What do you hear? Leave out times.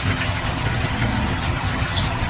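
Macaroni pasta with scrambled egg and masala sizzling steadily in a frying pan, with a faint low hum underneath and a few light ticks.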